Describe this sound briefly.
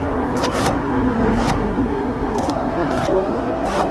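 Steady rubbing and scraping, as grime is rubbed off a CD pulled out of a recovered personal CD player so its label can be read.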